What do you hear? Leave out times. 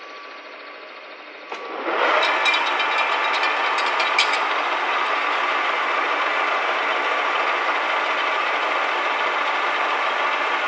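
Metal-turning lathe: a lower steady hum.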